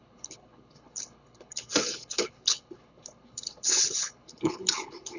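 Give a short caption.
Ramen noodles being slurped and chewed.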